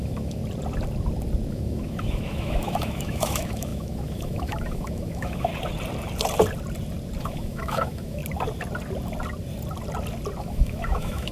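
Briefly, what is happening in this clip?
Steady low rumble of wind and sea noise around a small wooden outrigger boat.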